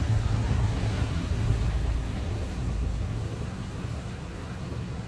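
Steady low rumble of city traffic with a constant hiss, a little louder in the first half and easing slightly later.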